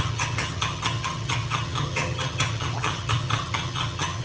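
Amiga 1200 disk drive clicking in a fast, even rhythm, about five clicks a second, over a steady low hum while the computer loads a video.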